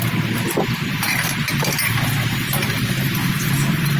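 Metal tools clinking on the exposed rocker arms and valve gear of an 8DC11 diesel engine during valve adjustment. There is a cluster of sharp clicks about a second in, over a steady low hum.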